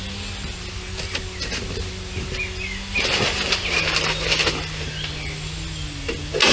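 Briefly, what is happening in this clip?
Staple gun driving staples through a plastic membrane into timber framing.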